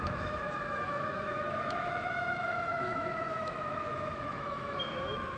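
Emergency vehicle siren on a slow wail, its pitch drifting gradually up and down, from fire apparatus responding to a call.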